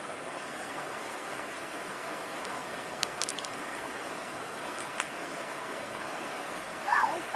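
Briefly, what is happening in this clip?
Steady rush of a flowing creek over rocks, with a few sharp clicks of loose flat stones knocking together.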